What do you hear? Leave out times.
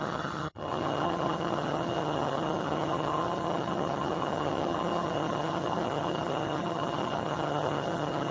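Steady hum and rush of industrial plant machinery and ventilation.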